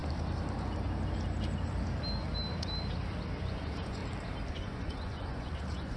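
Steady rushing of flowing river water, with a short high thin tone about two and a half seconds in.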